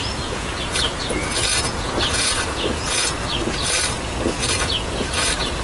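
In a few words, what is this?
drinking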